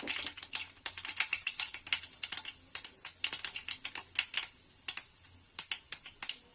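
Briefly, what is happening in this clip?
Mustard seeds crackling in hot oil.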